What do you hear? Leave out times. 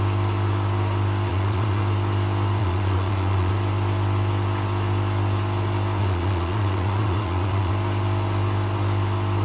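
Bush WMNB712EW washing machine on its 1200 rpm final spin, drum and motor running at a steady high speed with a strong constant hum.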